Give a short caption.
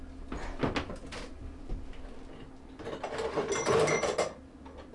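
Scattered clinks, knocks and rattles of hand tools and metal parts as an engine is worked on in an ATV frame.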